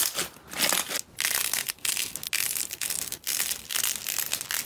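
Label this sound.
slime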